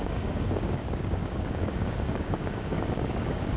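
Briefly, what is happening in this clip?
Motorcycle running along at road speed, largely buried under wind rumble on the camera microphone, with a few faint rising engine notes as it pulls.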